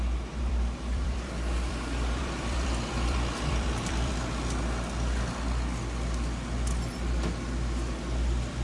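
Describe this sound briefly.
Heavy diesel machinery running steadily.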